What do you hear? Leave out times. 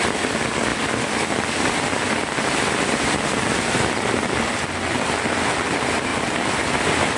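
Steady heavy rain falling on corrugated zinc roof sheets and water-filled tarpaulin fish ponds.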